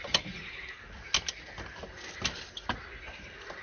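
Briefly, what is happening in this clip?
Scattered sharp clicks and knocks as hands work among the wiring and plastic parts inside a scooter's front body.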